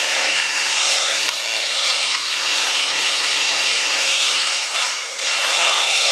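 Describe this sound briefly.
Large Husqvarna two-stroke chainsaw cutting through a big poplar trunk in a felling cut at full throttle.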